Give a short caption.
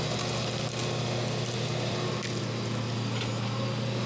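Case CX210D excavator's diesel engine running steadily under work, with scattered sharp clicks and cracks over it.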